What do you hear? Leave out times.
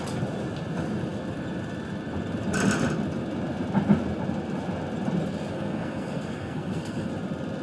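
Copenhagen Metro train running on the track with a steady rumble.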